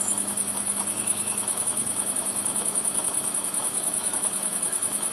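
Insect stridulation: a continuous, rapidly pulsing high-pitched trill, like a cricket or bush-cricket singing, with a faint steady low hum underneath.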